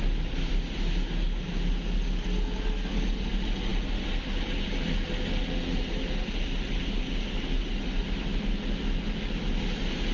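Road noise heard from inside a moving vehicle in the rain: a steady low engine hum under an even hiss of tyres on the wet road.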